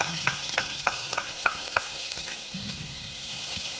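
Lamb pieces frying in hot oil in a pan, sizzling steadily. Sharp regular taps about three a second run through the first half and then stop, leaving only the sizzle.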